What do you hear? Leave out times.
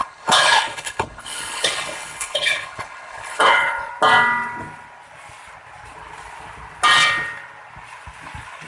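Slotted metal turner clanking and scraping against a metal wok while stir-frying leafy greens and baby corn: irregular knocks, the sharper ones leaving a brief metallic ring.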